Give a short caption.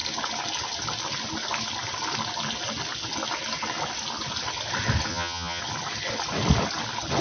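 Fish frying in oil in a pan, giving a steady sizzle.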